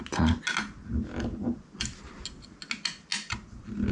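Small screwdriver clicking and scraping against tiny screws and the metal parts of a scale-model car door as screws are driven in: a series of light, irregular clicks.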